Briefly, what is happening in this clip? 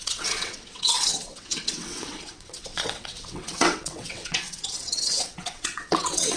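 Wet slurping, squishing and sucking as jelly is squeezed out of plastic syringes and eaten, with plastic clicks from the syringes.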